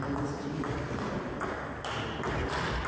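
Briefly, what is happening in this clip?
Table tennis rally.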